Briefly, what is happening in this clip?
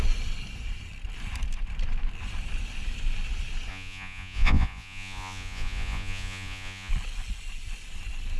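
Ibis Ripley mountain bike descending a dirt trail at speed: a steady rumble of wind on the microphone and tyres rolling over dirt, with a few sharp knocks as the bike rattles over bumps.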